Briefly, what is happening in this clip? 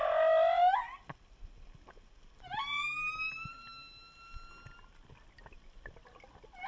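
Humpback whale calls.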